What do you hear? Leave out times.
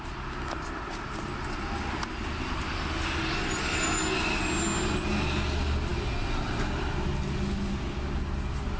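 Steady road-vehicle noise with a heavy low rumble that grows louder.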